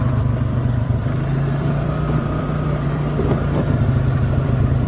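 Quad bike engine running at a steady, even pace while riding along.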